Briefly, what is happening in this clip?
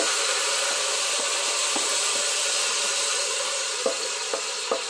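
Marinated raw beef cubes hitting the hot oil and caramelized onions in an Instant Pot on sauté.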